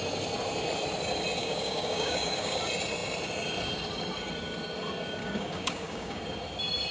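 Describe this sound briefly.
Model trains running on the layout's track, with high-pitched squealing tones from the wheels.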